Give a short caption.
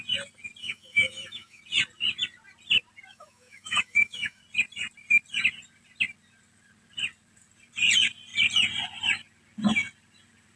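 Small birds chirping faintly in many short, rapid calls.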